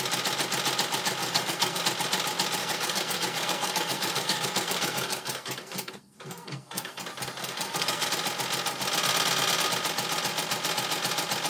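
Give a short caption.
CNY E900 computerized embroidery machine stitching a design, a rapid, even needle chatter.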